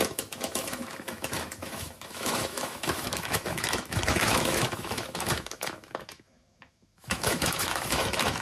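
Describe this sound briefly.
Handling noise from a fabric carry bag and plastic-wrapped CPAP tubing being moved about, rustling and crinkling.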